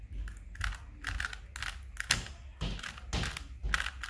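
Plastic 3x3 Rubik's Cube being twisted by hand: a quick, irregular run of clicks and rattles as its layers are turned one after another.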